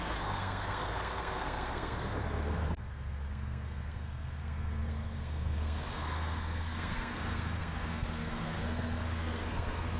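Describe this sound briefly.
The diesel engine of an M817 5-ton 6x6 military dump truck, a Cummins inline six, running as the truck drives up close and past. Its pitch rises and falls several times as the engine speeds up and slows.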